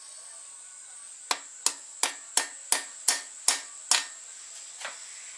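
Hammer striking eight quick, sharp blows, about three a second, then one lighter tap a second later, driving a freezer-chilled oil feed blank into the rear oil feed hole in the deck of an RB25DET cast-iron block until it sits just below the deck.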